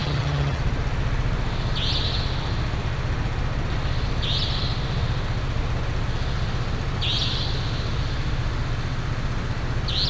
Wufu 4th Rd., Yancheng Dist., Kaohsiung City - Bird and Traffic sound
Night street, Bird sound, Traffic sound
Yancheng District, Kaohsiung City, Taiwan, 25 April, 00:19